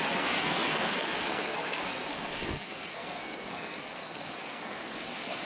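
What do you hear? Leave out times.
Sea surf surging and rushing over boulders in a narrow rocky inlet: a steady, loud wash of white water.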